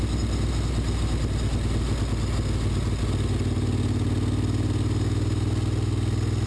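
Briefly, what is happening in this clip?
Motorcycle engine running under way.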